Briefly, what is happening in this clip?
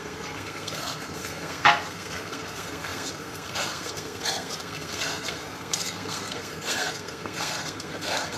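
Metal spatula stirring thick chicken curry in an aluminium kadai: irregular scraping and clinking of metal on the pan.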